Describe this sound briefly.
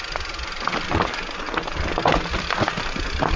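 Mountain bike rolling fast down a rocky, loose-gravel singletrack: tyres crunching over stones and the bike rattling, with many sharp knocks as it hits rocks.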